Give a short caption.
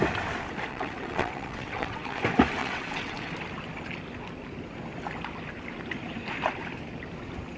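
River water sloshing and splashing around people wading and swimming, with a few sharp splashes.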